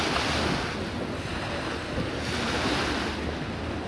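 Distant roar of an Airbus A380's four jet engines on final approach, mixed with wind rushing on the microphone. It swells twice, at the start and again about three seconds in.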